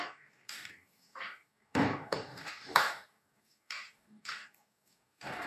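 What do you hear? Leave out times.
Metal clinks and knocks from a steel metric surveying chain and its brass handle being handled on a table, a handful of separate sharp clinks with short quiet gaps.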